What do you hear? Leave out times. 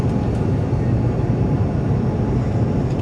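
Steady cabin noise on the upper deck of an Airbus A380 in descent: a constant low drone of engines and airflow, with a few faint clicks now and then.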